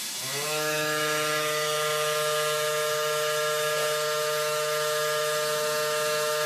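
Renfert SILENT powerCAM EC dental dust extractor running its vibration-cleaning cycle on switch-on: a faint, steady buzzing hum that rises in pitch as it starts about half a second in, holds, then winds down in pitch and stops near the end.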